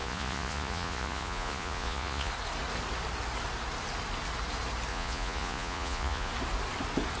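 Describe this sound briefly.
Steady rain falling, an even hiss throughout.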